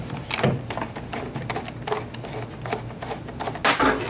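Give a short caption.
A flathead screwdriver clicking and scraping in the screws of the hose clamps on a Eurocompulsion V4 air-intake filter canister as they are loosened, with short irregular taps and rubs.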